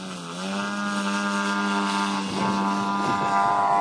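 Engine of a radio-controlled model tow plane running at full throttle on an aerotow launch: a steady engine drone that slides up slightly in pitch and swells in loudness over the first second, then holds loud.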